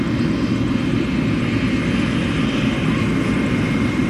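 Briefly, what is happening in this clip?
Weight-shift microlight trike's engine and pusher propeller running steadily as it lands and taxis.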